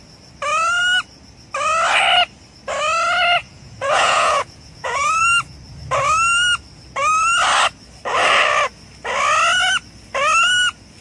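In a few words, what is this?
ferret-badger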